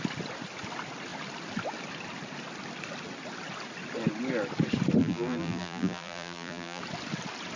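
Small stream flowing with a steady low rush of water, and a person's indistinct voice briefly around the middle.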